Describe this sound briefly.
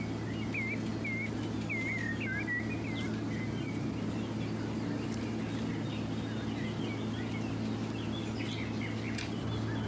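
Small birds chirping on and off in short twittering calls over a steady low hum, with a few sharp clicks.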